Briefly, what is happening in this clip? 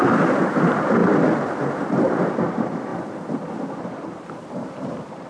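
Thunder in a rainstorm.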